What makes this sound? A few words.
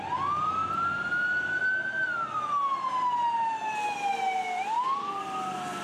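fire truck siren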